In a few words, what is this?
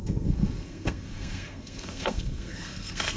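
drawer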